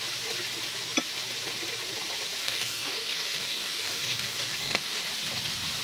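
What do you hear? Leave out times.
Marinated chicken fillets sizzling steadily on an electric grill plate, with a few sharp clicks of metal tongs against the grill as the pieces are turned.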